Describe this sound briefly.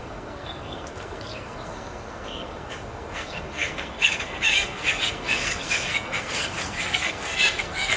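Acorn woodpeckers calling: scattered single notes.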